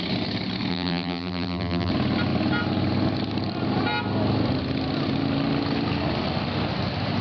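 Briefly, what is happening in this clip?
A stream of motorcycles riding through a short rock tunnel, their engines running loudly the whole time.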